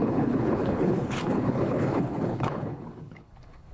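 Handling noise close to the microphone inside a canoe: a loud, rough rustling and scraping of gear, with three sharp knocks, the loudest about one and a half seconds in. It dies down over the last second.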